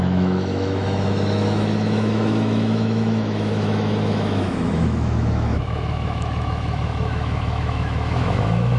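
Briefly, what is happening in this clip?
2005 Dodge Ram 2500's 5.9-litre Cummins turbo-diesel pulling under acceleration.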